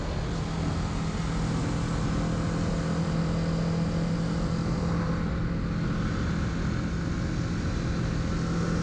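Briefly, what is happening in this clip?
Kawasaki Z650's parallel-twin engine running at a steady cruise on the road.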